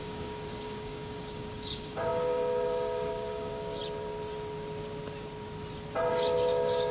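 A large bell tolling slowly: two strokes about four seconds apart, each one ringing on long after it is struck. Short high chirps sound between the strokes.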